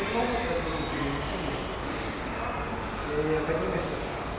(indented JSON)
{
  "title": "Theater, Dnipro, Ukraine - Theater - Indoors [Dnipro]",
  "date": "2017-05-26 16:05:00",
  "latitude": "48.46",
  "longitude": "35.07",
  "altitude": "103",
  "timezone": "Europe/Kiev"
}